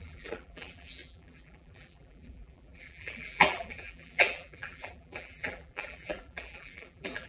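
A deck of tarot cards being shuffled by hand: faint, irregular slaps and rustles of card on card, nearly quiet about one and a half seconds in, then a few sharper slaps around the middle.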